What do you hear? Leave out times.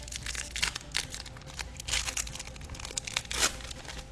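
Foil booster pack wrapper of Magic: The Gathering cards crinkling and tearing as it is handled and opened by hand, in many irregular crackles.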